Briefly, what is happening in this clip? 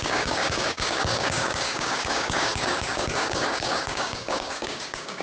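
A congregation applauding.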